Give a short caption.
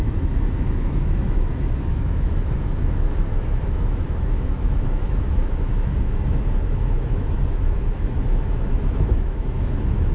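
Car driving: a steady low rumble of road and engine noise that holds even throughout.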